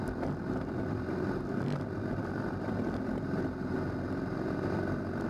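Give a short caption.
Adventure motorcycle engine running steadily on a gravel track, picked up by a camera mounted on the bike, with a few sharp knocks.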